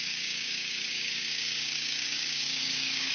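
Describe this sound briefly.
Portable generator's engine running steadily while carrying the garage's load, without bogging down.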